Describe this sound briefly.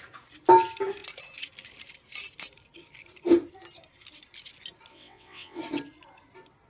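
Miniature stainless steel toy utensils clinking and clattering as they are handled and set down on a concrete floor.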